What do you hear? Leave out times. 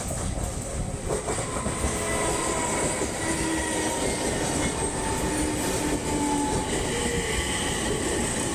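Six-car JR East E721 series electric train passing slowly at close range, its wheels rumbling and clattering on the rails, with thin high squeals from the wheels coming and going.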